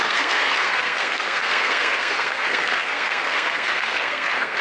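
Crowd applauding, a steady clapping that eases off near the end.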